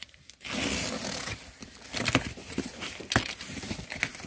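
A box cutter slits the packing tape along a cardboard carton's seam in one rasping stroke about a second long. Cardboard flaps are then pulled open and rustled, with several sharp knocks and clicks.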